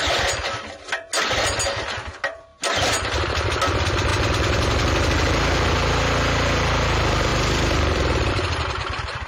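Small overhead-valve single-cylinder tiller engine pulled twice on its recoil starter, catching about two and a half seconds in and running steadily for about six seconds before dying away near the end. It is running only on gas poured into the carburetor, and the owner takes the stall for a carburetor that isn't feeding fuel and may need rebuilding.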